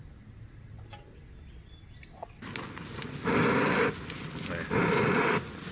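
Wooden hand bellows pumped into a small wood fire burning in a galvanized bucket: two breathy puffs of air in the second half, each about half a second long and about a second and a half apart.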